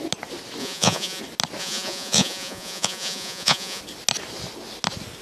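Regular sharp clicks at a walking pace, about three every two seconds, the clip-clop of a walking horse.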